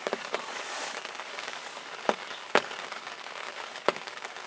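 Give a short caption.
Steady rain falling on a hunting ground blind: an even hiss with large drops tapping sharply and irregularly on the blind's fabric.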